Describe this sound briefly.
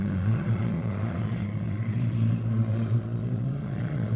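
Several front-wheel-drive ice-racing cars' engines revving up and down through their gears as they race around the ice track, one engine note overlapping another.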